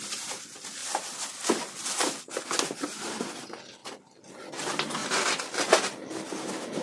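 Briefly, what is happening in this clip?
Plastic packing wrap and a cardboard box being handled by hand, crinkling and rustling in irregular bursts.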